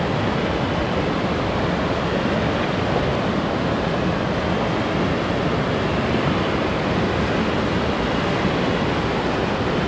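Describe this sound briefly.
A swollen, fast-flowing river rushing over rapids: a steady, unbroken sound of moving water.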